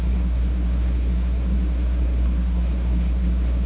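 Steady low electrical hum with its overtones, unchanging throughout; no other sound stands out.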